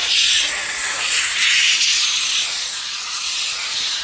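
Two sticks of coloured chalk held together, rubbing round a spiral on black paper: a soft scratchy hiss that swells with the strokes, most clearly about half a second in and again near the two-second mark.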